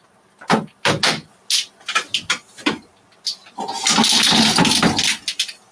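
Takadai braiding stand being worked by hand: wooden tama bobbins and the frame's wooden parts clacking, a run of separate knocks followed about three and a half seconds in by a longer sliding rattle as threads and bobbins are moved across.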